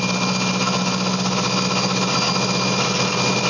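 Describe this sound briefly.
CNC milling machine cutting an aluminium part with an end mill: a steady machining hum over a high hiss.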